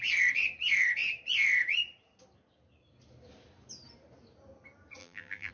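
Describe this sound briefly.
Chinese hwamei singing.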